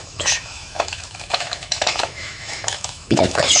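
Light, irregular clicks of hard plastic parts on a toy power drill being handled and pressed together by hand, a few clicks a second. A woman's voice comes in near the end.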